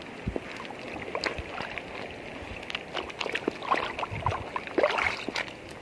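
Footsteps wading through shallow seawater, with small splashes and sloshing that grow busier about halfway through.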